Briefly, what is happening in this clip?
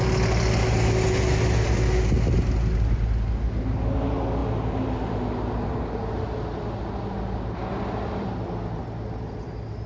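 Heavy diesel trucks driving past one after another.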